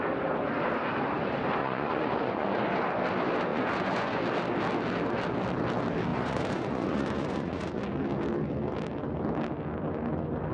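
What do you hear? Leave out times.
Saab 37 Viggen's single Volvo RM8 turbofan heard in flight overhead.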